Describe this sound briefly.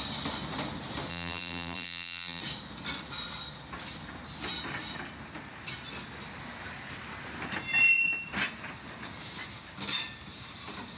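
A train rolls slowly past at close range with a steady low rumble. Its wheels squeal high-pitched again and again, and they click over the rail joints.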